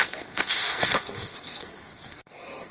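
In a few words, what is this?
rustling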